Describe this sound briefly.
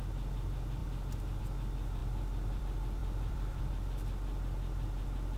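Tow truck's engine idling steadily, heard from inside the cab.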